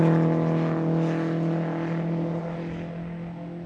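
Riley TT Sprite pre-war racing car's four-cylinder engine running at high speed on a steady note, fading gradually as the car draws away.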